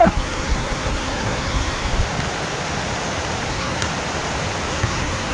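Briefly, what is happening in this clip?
Steady hiss of rain mixed with the rushing of a rain-swollen, flooding river.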